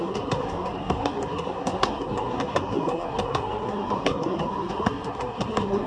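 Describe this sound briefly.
Steel wheelset of a 760 mm narrow gauge railway coach rolling over the track at speed: a steady rumble with clicks as the wheels cross the rail joints. A faint steady whine runs over it.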